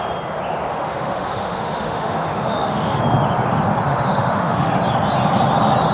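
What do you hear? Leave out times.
Wild songbirds chirping and singing over a steady low rushing outdoor background.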